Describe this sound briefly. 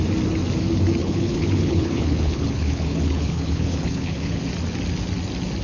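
Ground-level fountain jets splashing into a shallow pool: a steady hiss of falling water.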